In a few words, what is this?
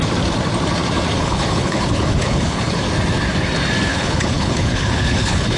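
boat engine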